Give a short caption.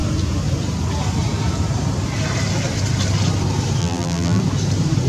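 Steady low rumble of outdoor background noise, with faint voices in the distance.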